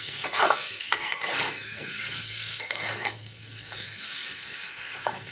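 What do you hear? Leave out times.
Metal spatula scraping against a steel kadai, stirring pointed gourd and potato pieces frying in oil.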